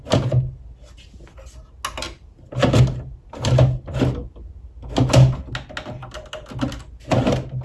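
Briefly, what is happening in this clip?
Sony SLV-X312 VHS recorder's cassette-loading mechanism clicking and clattering in repeated short bursts, with a low motor hum under each burst, as a cassette is pushed into the slot.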